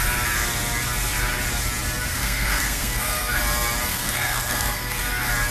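Electric hair clipper running with a steady buzz as it is worked over a freshly shaved scalp around the ear.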